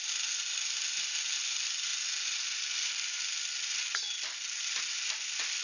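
LEGO motor geared up to spin a rubber-tyred accelerator wheel extremely fast, running with a steady high whirring hiss. A few sharp clicks come in the second half as the module and a small ball are handled at the wheels.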